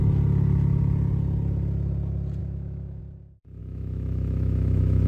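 Honda Insight hybrid's engine running steadily with a loud exhaust note from a leak in the exhaust system. The sound fades out about three and a half seconds in and fades back up.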